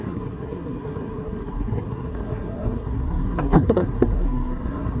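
A motor vehicle's engine and road rumble, steady and low, growing a little louder partway through, with a few short knocks about three and a half to four seconds in.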